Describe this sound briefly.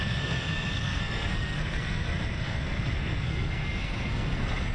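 Boeing 767 freighter's twin turbofan engines whining steadily at low power.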